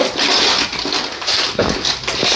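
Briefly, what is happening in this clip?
Handling noise of cardboard LEGO set boxes being shuffled and picked up: irregular rustling with light knocks.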